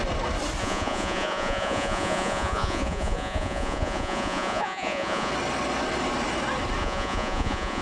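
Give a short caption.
Wind rumbling over the microphone as a spinning carnival ride swings it around, with a steady hum underneath and voices calling out in long rising-and-falling cries several times.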